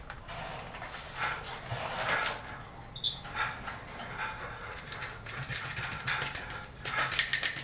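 African lovebirds chirping on and off from their cages, mixed with the crackle of a plastic bag and plastic containers being handled, most busily near the end. There is a single sharp click about three seconds in.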